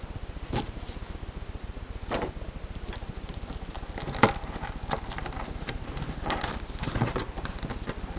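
Fingers rolling a strip of masking tape around visco fuse into a tight tube close to the microphone: soft rustling with scattered small clicks and crackles.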